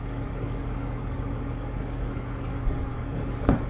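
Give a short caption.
Steady low hum from an electric wall oven running while baking, with a few scattered soft clicks.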